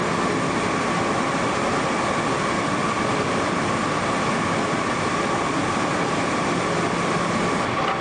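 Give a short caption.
Fruit-processing plant machinery running: a loud, steady mechanical din with a constant high whine.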